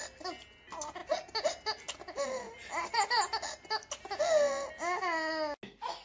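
Baby laughing in short repeated giggles, building to a drawn-out high-pitched squeal about four and a half seconds in. After a sudden break near the end, another baby starts laughing.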